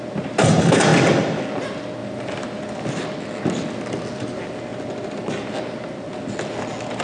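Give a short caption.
Knocks and thumps of workout equipment being handled on a wooden gym floor, with the loudest knock.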